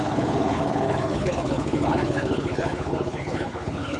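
A motor vehicle engine running close by on the street, its low rumble growing stronger about a second in, with people's voices around it.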